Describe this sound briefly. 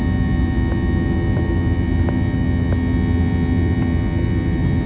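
Airbus A321 cabin noise: a loud, steady drone of airflow and its IAE V2500 jet engines, with a steady hum and a few faint clicks from the cabin.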